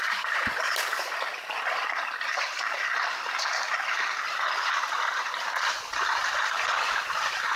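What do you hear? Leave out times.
Skis sliding and scraping over packed snow, a steady hiss with a few sharp clicks.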